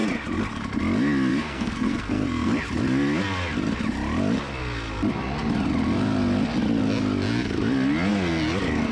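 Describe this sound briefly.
Enduro dirt bike engine being ridden hard off-road, its pitch rising and falling over and over as the throttle is opened and closed.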